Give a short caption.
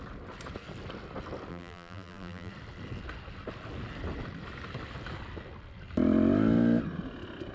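Enduro dirt bike engine running at low speed.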